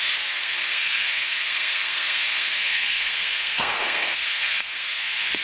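Piper Archer's engine and propeller running steadily in flight, heard from inside the cabin as a loud, even hiss with a faint steady hum beneath it.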